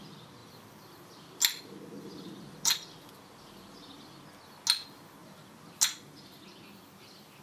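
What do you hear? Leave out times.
Maple Sweets Homegrown kendama.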